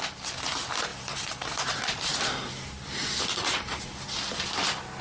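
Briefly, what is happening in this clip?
Thin Bible pages being turned and flipped: a quick series of crisp paper rustles.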